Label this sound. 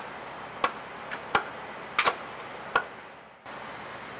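wooden blocks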